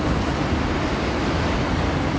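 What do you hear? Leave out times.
Steady low rushing roar of Willamette Falls, a wide waterfall running at very high water, with no letup.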